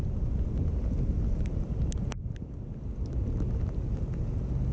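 Wind buffeting the microphone: a loud, uneven low rumble, with a few faint ticks.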